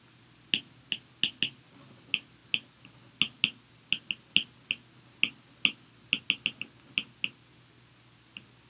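Stylus tip tapping on an iPad's glass screen during handwriting: a string of faint, sharp, irregular clicks. They stop about three-quarters of the way in, with one more click near the end.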